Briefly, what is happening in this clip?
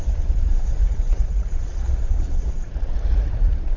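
Wind buffeting the microphone: a steady, gusting low rumble, with small waves lapping at the shore underneath.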